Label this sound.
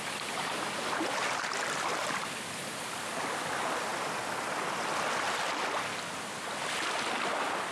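waves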